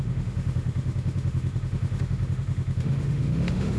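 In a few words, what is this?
vehicle engine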